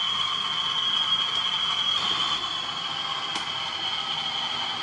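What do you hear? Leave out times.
A model Class 20 diesel locomotive running along the layout with a rake of coaches.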